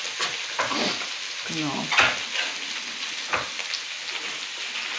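Minced meat and diced carrots frying in a pan with a steady sizzle, with a few sharp light knocks over it.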